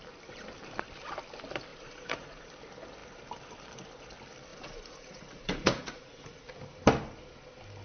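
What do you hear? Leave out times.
Wet clothes being pressed into a semi-automatic washing machine's plastic spin tub under its spin cap: wet handling, dripping and small plastic clicks.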